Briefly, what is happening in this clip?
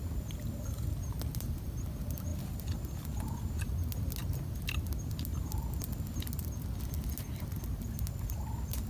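Small wood campfire crackling, with irregular sharp pops and snaps.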